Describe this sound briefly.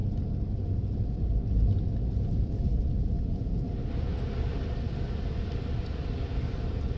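Steady low rumble of a car driving on a wet, slushy road: engine and tyre noise heard from inside the vehicle.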